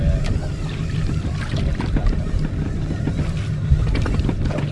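Steady low rumble on a small outrigger fishing boat at sea, with scattered light clicks and knocks.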